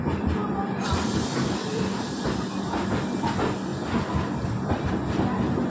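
Passenger train coaches rolling slowly past close by, wheels clicking and clattering over rail joints with a steady hum underneath. A high hiss comes in about a second in and carries on.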